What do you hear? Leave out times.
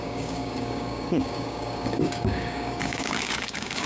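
A few sharp handling knocks.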